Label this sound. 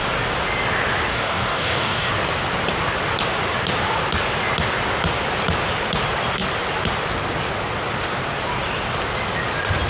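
tool strikes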